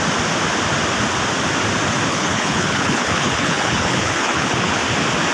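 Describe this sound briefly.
Floodwater rushing through the open gates of a dam spillway and churning in the river below.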